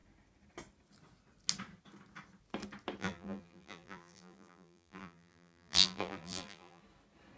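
Scored plastic outer jacket and metal shield of a 48-fiber optic cable being twisted and pulled off by hand: a series of sharp cracks and scrapes, loudest about five and a half seconds in.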